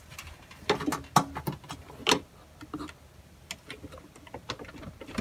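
Scattered light clicks and taps from handling a handheld multimeter and its test leads, the sharpest a little over half a second in and about two seconds in.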